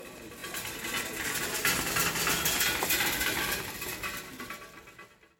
Sound effects > Objects / House appliances
OBJWhled-Samsung Galaxy Smartphone, CU Shopping Cart By Nicholas Judy TDC
A shopping cart passing by. Recorded at Lowe's.
foley, pass-by, Phone-recording, shopping-cart